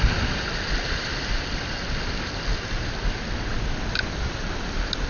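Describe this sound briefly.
Wind buffeting the microphone over a low surf hiss.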